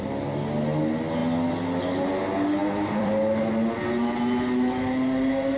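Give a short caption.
BREL Class 318 electric multiple unit pulling away, its traction motors whining in several tones that climb in pitch as it gathers speed, over the rumble of wheels on rail.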